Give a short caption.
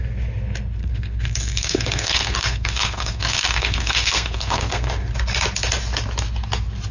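Paper-crafting materials being handled.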